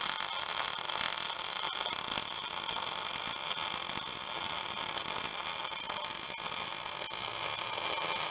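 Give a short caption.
Wire-feed welder laying a continuous bead on the steel thumb bracket.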